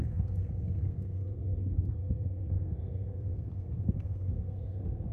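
Fishing boat's engine running steadily as it heads out across the bay, heard as a constant low hum, with small splashes of water lapping against the rocks close by.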